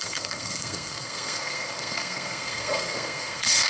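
Steady rain falling on the cattle shed, then about three and a half seconds in a single sharp crack from a .22 BSA Super10 PCP air rifle firing. A few short clicks sound near the start.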